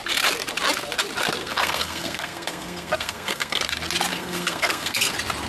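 Latex modelling balloons squeaking and rubbing in a run of short, irregular squeaks as they are twisted and tied.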